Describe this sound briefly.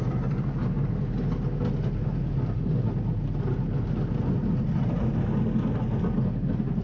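Compact tractor's engine running steadily under load while the tractor is driven.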